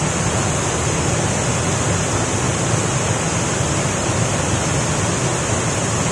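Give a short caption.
Steady rush of heavy floodwater pouring over waterfalls in monsoon spate.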